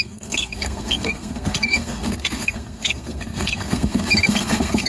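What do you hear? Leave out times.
Peach-faced lovebird nestlings peeping.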